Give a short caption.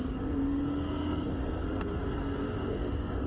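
Harley-Davidson Dyna V-twin idling with a few short throttle blips.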